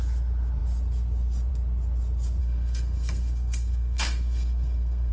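Soft rustles and clicks of fingers handling and smoothing a paper-backed wax strip on the face, with one sharper rustle about four seconds in, over a steady low hum.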